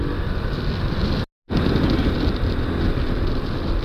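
Motorcycle being ridden at road speed: the engine runs steadily under wind noise on the microphone. The sound cuts out completely for a split second about one and a half seconds in.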